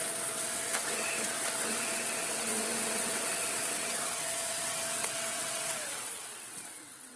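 Shark Speed Lift-Away NV680 vacuum cleaner's suction motor running steadily with a whine, then switched off about five and a half seconds in and winding down. It runs with the hose plugged straight into the motor pod and the wand bypassed, which points to the fault lying in the wand.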